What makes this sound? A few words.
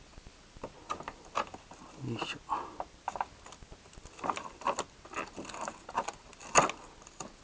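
plastic packaging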